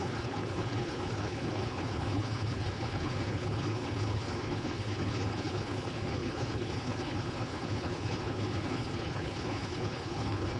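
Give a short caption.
Steady rolling noise of a Canadian National freight train's tank cars and covered hopper cars passing on the next track, heard from inside a moving passenger train's dome car. The wheels-on-rail noise of both trains blends into one even, low rumble.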